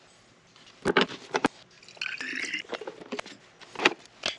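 Water poured into the plastic reservoir of an espresso machine, a short splashing pour in the middle, with sharp knocks and clicks as the pitcher, tank and lid are handled.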